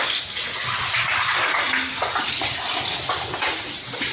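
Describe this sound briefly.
Water from a hose spraying and splashing on a wet concrete floor, with scattered knocks and scrapes.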